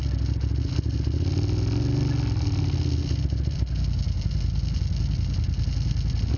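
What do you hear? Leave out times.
Quad bike (ATV) engine running under load on a rough trail, its pitch rising and falling again and again as the throttle is opened and eased, heard close up from on board, with clatter from the bumpy ride.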